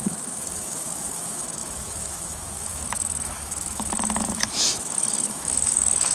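Insects in tall summer grass chirring in a steady high-pitched drone, with a few faint knocks in the middle and a rising rustle near the end.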